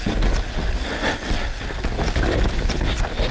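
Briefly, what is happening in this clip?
Downhill mountain bike, a Specialized Demo 8, riding fast down a rough rocky trail: tyres rolling over rock and dirt with frequent sharp clattering knocks from the bike, and wind rumbling on the microphone.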